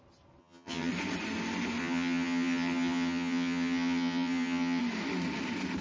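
Electric countertop mixer grinder with a steel jar, switched on about half a second in: its motor runs with a steady hum under loud grinding noise as it dry-grinds the coriander-powder mix. Near the end it is switched off and the hum drops as the motor winds down.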